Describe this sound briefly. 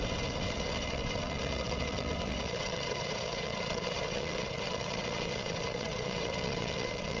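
Briggs & Stratton LO206 four-stroke single-cylinder kart engine running flat out under race load, recorded onboard.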